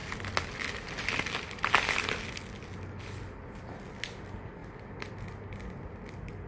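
Bouquet wrapping material crinkling and rustling as it is handled and folded, busiest in the first two seconds or so, then fading to a few faint ticks.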